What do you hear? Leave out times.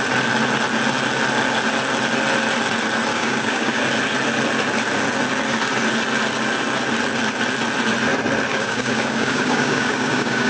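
Countertop blender motor running steadily at full speed, with a steady high whine, as it purees pineapple skin, spices and a little water into a seasoning paste.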